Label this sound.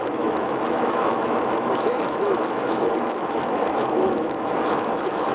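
road noise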